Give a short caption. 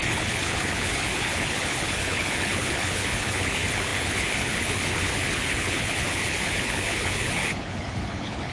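Steady outdoor rushing noise with no distinct events.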